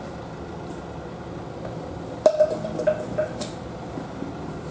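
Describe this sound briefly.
Steady low outdoor hum.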